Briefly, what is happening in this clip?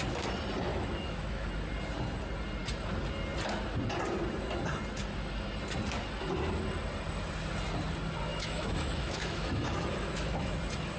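CNC swing shear line for transformer core steel running.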